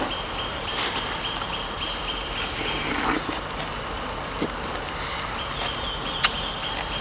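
Insects trilling in the surrounding woods: a high, even buzz that breaks off for a couple of seconds midway and then resumes. A few light clicks stand out over it, about a second in and again near six and a half seconds.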